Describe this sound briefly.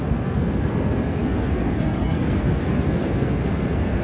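Steady low rumbling outdoor background noise.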